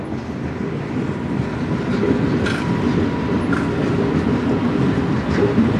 In Venice at the water side near the station in the vening - the sounds of boats and trains passing by
intternational soundscapes
ambiences and art environments